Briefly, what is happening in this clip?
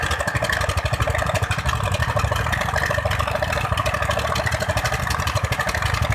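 Several single-cylinder 'dompeng' diesel engines on a sand-mining raft running steadily, driving the suction pump that draws sand up from the riverbed.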